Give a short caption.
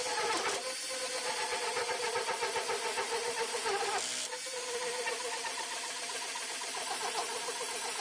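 Cordless drill running a hole saw into old timber, the motor whining steadily under load over the hiss of the saw's teeth cutting.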